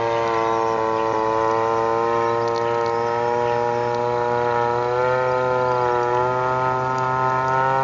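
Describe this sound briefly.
RCGF 30cc single-cylinder two-stroke gas engine with a Pitts-style muffler and an 18x8 prop, running in flight on an RC aerobatic plane. It is a steady drone whose pitch rises and dips slightly as the throttle and the manoeuvres change.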